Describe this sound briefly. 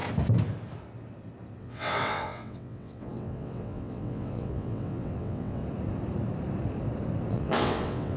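Crickets chirping at night in short groups of high chirps.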